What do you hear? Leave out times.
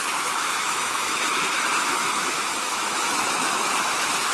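Ocean waves breaking and washing up a beach.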